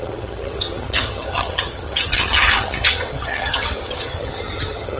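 Plastic water bottle handled and squeezed while drinking: a string of irregular sharp crackles and clicks from about a second in until near the end, over a low steady rumble.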